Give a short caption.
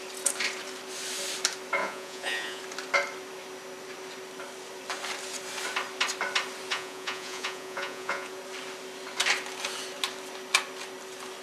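Aluminium foil pans being set on a wire oven rack, making scattered clicks and knocks, over a steady hum.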